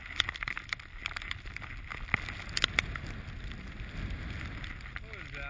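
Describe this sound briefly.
Skis rushing through deep powder snow, with wind buffeting a head-mounted camera's microphone and crackling and rustling against it.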